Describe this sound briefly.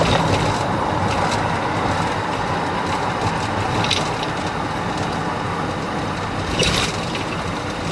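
Steady road and engine noise inside a police patrol car's cabin at highway speed, with a few short, sharp clicks or knocks at irregular moments.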